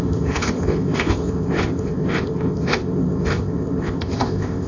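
Honey graham crackers being bitten and chewed close to the microphone: a string of short, irregular crisp crunches.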